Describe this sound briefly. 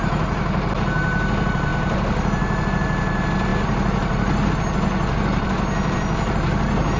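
Wood-Mizer LT35 hydraulic sawmill's engine running steadily while its hydraulics turn the log on the bed.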